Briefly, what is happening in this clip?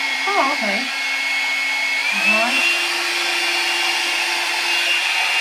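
A small handheld hair dryer, started on its low setting, runs with a steady whine and rush of air.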